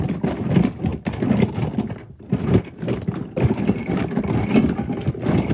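Loud, irregular rustling and clattering with frequent small knocks, like close handling noise.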